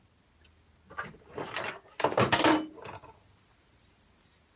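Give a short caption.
Hand work on a workbench.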